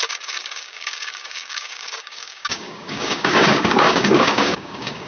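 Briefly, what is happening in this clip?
Wrapping paper crinkling and tearing while a gift is wrapped by hand.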